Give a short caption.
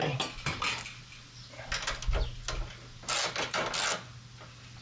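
Hand tools clinking and knocking on metal parts during mini bike assembly.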